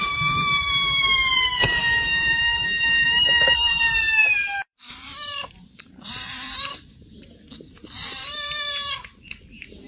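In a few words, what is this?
cat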